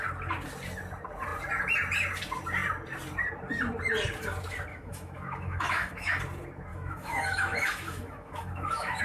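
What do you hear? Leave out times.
A crowd of crated white chickens calling in short squawks and cheeps throughout, with some wing flapping.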